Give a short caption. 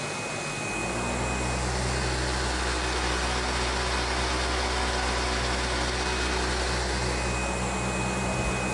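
Windsor Versamatic VS18 commercial upright vacuum running steadily with a high, thin whine.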